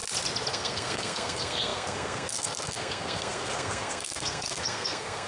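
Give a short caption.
Dry twigs and sticks snapping and rustling as they are broken and laid on a small campfire, with the kindling crackling.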